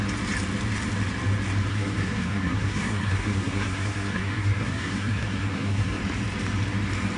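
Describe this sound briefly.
A steady low machine hum with an even pitched drone.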